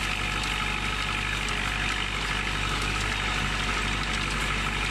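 IMT 560 tractor's diesel engine running steadily, heard from on the tractor.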